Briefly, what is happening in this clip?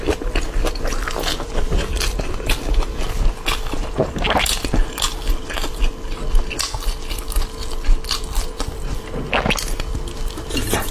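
Close-miked eating: biting and chewing a rolled flatbread wrap, with many short wet crunches and mouth clicks.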